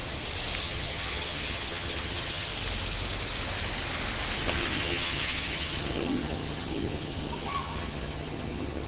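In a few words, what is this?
ambient noise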